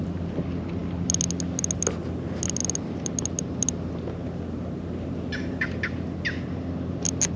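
Birds calling: clusters of short, sharp high chirps, then a few quick downward-sliding notes, over a steady low hum.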